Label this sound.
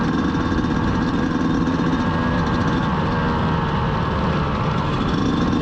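motorcycle engine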